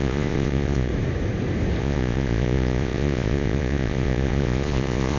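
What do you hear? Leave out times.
Steady rush of water pouring through a dam's open spillway gates, with wind buffeting the microphone.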